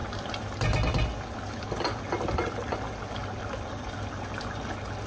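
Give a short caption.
Curry simmering in a pot on the stove, a steady bubbling hiss.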